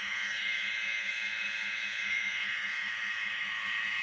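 Electric beard trimmer buzzing steadily with a high, even tone as it cuts beard hair along the cheek and jaw. Its pitch dips briefly near the end.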